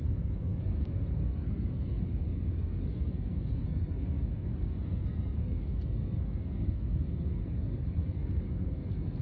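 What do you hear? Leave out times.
Steady cabin noise inside an Airbus A320 descending on approach: the jet engines and the airflow past the fuselage make a constant, deep rush.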